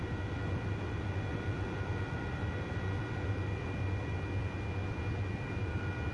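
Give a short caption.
Electric multiple-unit train running steadily, heard from the driver's cab, with a steady whine over the running rumble.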